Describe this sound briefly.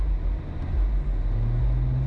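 Jeep Cherokee XJ engine and road noise heard from inside the cab while driving on snowy streets: a steady low rumble with the engine note rising and falling repeatedly as it accelerates and shifts, and a few sharp clicks.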